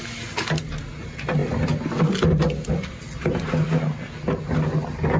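Loose soil sliding and pouring out of a tipped metal wheelbarrow, with scraping and knocks against the tray, over a steady low engine hum.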